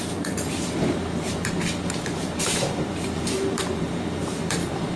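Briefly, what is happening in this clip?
A metal fork clinking and scraping against a plate while eating noodles.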